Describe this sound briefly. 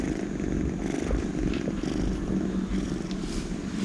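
Kitten purring softly and steadily.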